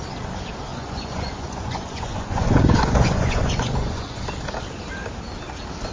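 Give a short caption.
Small songbirds feeding on the ground among sunflower seed husks: scattered faint pecking clicks and a few short, soft call notes.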